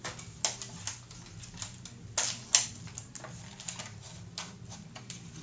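A Polaroid 320 Land Camera being handled, with a run of irregular clicks and knocks and one sharp click about halfway through.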